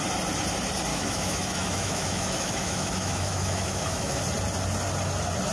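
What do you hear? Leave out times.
Small combine harvester's engine running steadily while it harvests standing corn.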